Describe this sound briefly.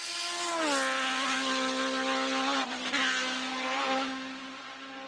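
Gloria C8P Evo's Suzuki Hayabusa inline-four motorcycle engine at high revs, growing louder as the car nears.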